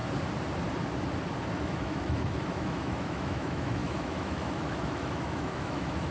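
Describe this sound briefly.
Steady rush of water pouring from a dam's open spillway gates and churning through the turbulent river below.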